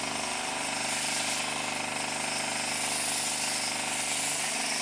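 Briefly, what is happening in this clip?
Electric sheep-shearing handpiece running with a steady, unbroken motor buzz as it clips the fleece off a sheep.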